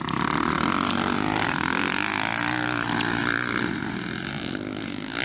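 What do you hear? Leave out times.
Motocross bike engines racing past, revving hard with the pitch climbing and dropping over and over as the riders accelerate and back off through the track, at times more than one bike at once.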